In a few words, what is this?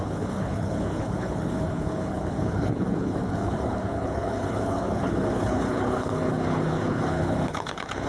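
tank engine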